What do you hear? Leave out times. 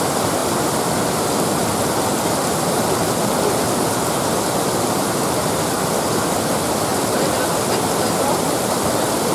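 Steady rushing of river water pouring over a weir.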